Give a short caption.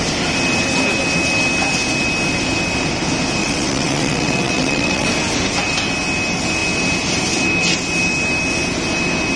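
GKS-14 bag heat-sealing machine running: a steady mechanical whir from its conveyor and sealing head.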